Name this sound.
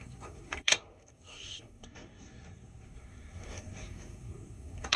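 ratchet wrench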